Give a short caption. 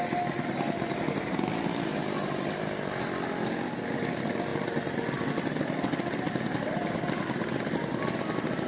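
Several motorcycle engines running together inside a wooden well-of-death pit, their pitch wavering up and down as they are revved, over a steady crowd murmur.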